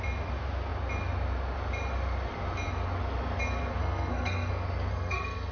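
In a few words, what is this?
diesel locomotive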